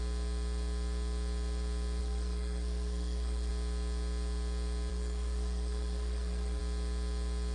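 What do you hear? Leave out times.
Steady electrical mains hum, a low buzz with a ladder of higher overtones.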